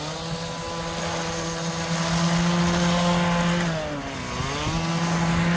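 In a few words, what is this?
power broom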